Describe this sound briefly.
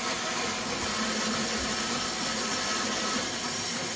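Bandsaw running with its blade cutting a groove around the rubber outer layer of a Tesla Model 3/Y strut top hat as the part is turned by hand, giving a steady, even hiss.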